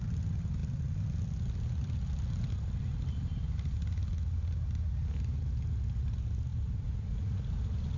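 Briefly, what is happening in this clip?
Many motorcycle engines running at low speed in a slow-moving mass ride: a steady low rumble.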